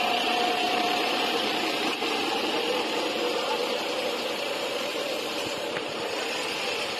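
Industrial mattress tape-edge sewing machine running steadily, stitching binding tape onto the mattress border with a continuous fast mechanical whirr.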